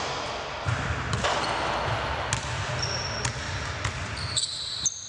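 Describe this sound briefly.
Basketball bouncing on a hardwood gym floor in a large gym hall, in irregular thuds, mixed with short high squeaks of sneakers on the court.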